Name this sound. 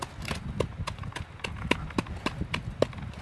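clicks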